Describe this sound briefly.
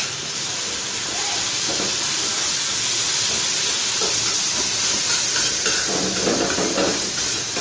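Chopped tomatoes sizzling steadily on a hot flat griddle pan as they are stirred and pressed with a metal spatula and tongs, with scattered scrapes and taps of the utensils on the pan.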